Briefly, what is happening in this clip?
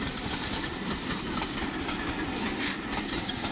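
A train passing close by.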